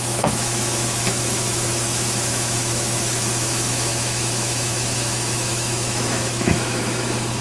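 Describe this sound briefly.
A steady quiet fizzing hiss from a 25-plate stainless steel HHO electrolysis cell, its plates giving off gas bubbles in tap water, over a low steady hum. A few sharp knocks come through it.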